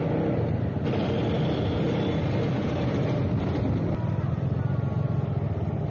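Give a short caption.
Motorcycle engine running steadily through a ride, its low drone continuous.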